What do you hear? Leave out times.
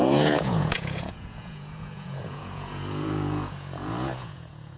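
Vintage Honda motorcycles revving and passing close several times, the engine note rising and falling with each pass as the riders take off-road jumps.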